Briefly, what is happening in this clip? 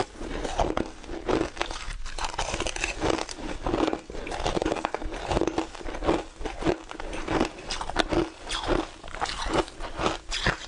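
Ice being bitten and chewed right at the microphones.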